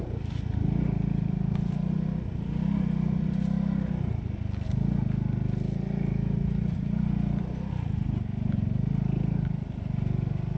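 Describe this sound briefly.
Small-displacement pit bike engine running under load as it is ridden over rough ground, its revs rising and falling again and again with the throttle.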